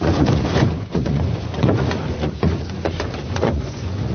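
Wind rumbling and buffeting on the microphone, with scrapes and knocks as an upturned fiberglass currach is shifted on the grass.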